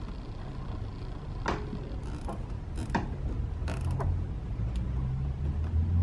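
Small plastic cable ties being pulled tight around a hose in an engine bay: a few sharp ratcheting clicks, the loudest about one and a half seconds in, over a low steady hum.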